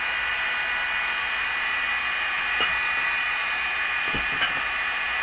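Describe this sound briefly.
Electric heat gun running steadily, a fan whine over rushing hot air, heating a smoked plexiglass lens to soften it for bending.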